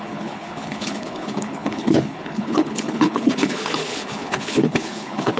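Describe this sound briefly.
Cardboard headset box being handled and opened: irregular knocks, taps and scraping rustles of the packaging.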